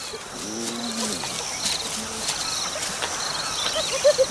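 Spotted hyena vocalising: a low, drawn-out falling moan about half a second in, then a quick run of short, higher calls near the end. A faint, evenly repeated high chirp sounds in the background.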